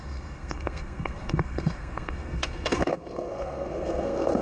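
Skateboard rolling, its wheels giving a steady rumble with scattered clicks. About two and a half seconds in comes a quick cluster of sharp clacks, and after it the rolling carries on with a different tone.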